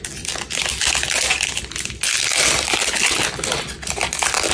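Foil wrapper of a Yu-Gi-Oh! booster pack crinkling in the hands, then torn open with a sudden loud rip about two seconds in. More crinkling follows as the wrapper is peeled back from the cards.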